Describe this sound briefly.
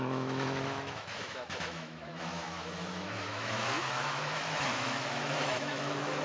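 Rally car engines revving hard on a gravel stage, several passes one after another.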